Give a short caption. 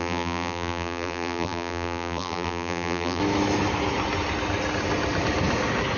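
Electric hand mixer running steadily, its beaters whipping an egg-white and sugar glaze in a steel pot, with a few light clicks along the way.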